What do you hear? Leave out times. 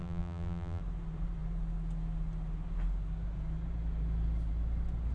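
MAN semi-truck's diesel engine running steadily under way, with road noise, heard inside the cab as a constant low hum.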